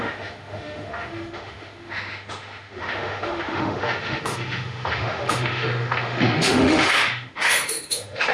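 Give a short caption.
Indistinct talk mixed with a long run of rustling and clattering handling noise, over a low steady hum.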